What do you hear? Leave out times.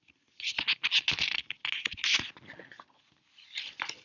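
Paper rustling and scraping as a book page is turned.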